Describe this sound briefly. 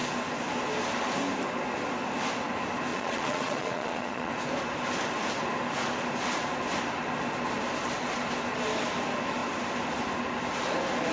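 Steady mechanical hum and rush of brewery plant running, with short rustles and clatters scattered through it as malt is tipped from sacks into a steel hopper.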